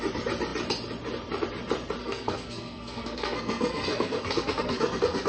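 Cardboard scratching and rustling as hands work inside a cardboard box, with many short, irregular scrapes.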